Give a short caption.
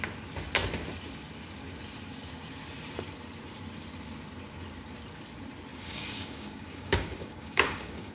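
Chicken feet simmering in adobo sauce in a nonstick wok with a steady low bubbling and frying noise. A utensil knocks and scrapes against the pan now and then, a dozen or so irregular sharp clacks as the pieces are stirred.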